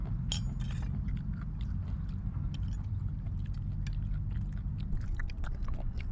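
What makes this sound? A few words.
rooster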